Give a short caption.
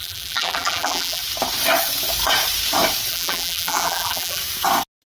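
Elephant foot yam cubes frying dry in oil in an aluminium kadai, with a steady light sizzle.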